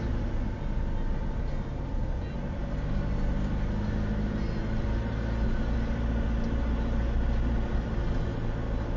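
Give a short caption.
Car engine and tyre noise heard from inside the cabin while driving slowly.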